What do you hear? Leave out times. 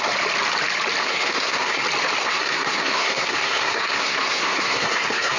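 A small waterfall's water cascading over rock, an even, unbroken rush and splash of water. The sound is mostly light and hissy, with little deep rumble.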